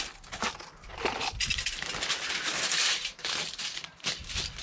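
Aluminium foil and a plastic zip-top bag being handled and crinkled, giving irregular crackling rustles with a few sharp clicks. The rustling is densest in the middle of the stretch.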